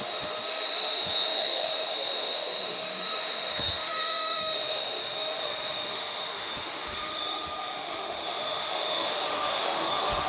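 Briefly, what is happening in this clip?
Hawker Siddeley Andover C1's two Rolls-Royce Dart turboprop engines running as the aircraft taxis.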